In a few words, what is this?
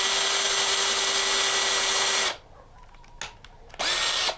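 power tool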